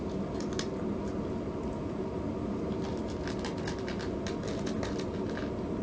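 A cat eating from a plastic bowl: irregular small clicks of chewing and of its mouth against the bowl, over a steady low hum.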